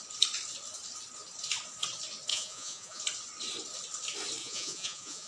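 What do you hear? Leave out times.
Close-miked eating sounds: fingers squishing and mixing cooked rice with gravy on a steel plate, and wet chewing and lip-smacking, as a stream of small irregular clicks and crackles. A faint steady high tone runs underneath.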